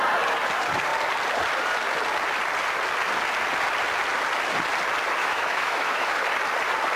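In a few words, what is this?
audience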